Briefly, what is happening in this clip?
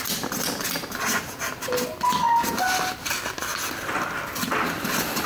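Felt-tip marker scrubbing back and forth on a paper plate as stripes are coloured in: quiet, quick irregular scratchy strokes.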